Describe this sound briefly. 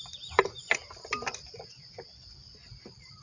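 Insects trilling steadily in the grass, with scattered clicks and knocks of a wooden box fish trap being handled and pressed into a pond bank.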